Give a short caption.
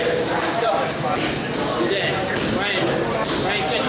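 Boxing gloves smacking into focus mitts in a run of quick punches, with voices in the background.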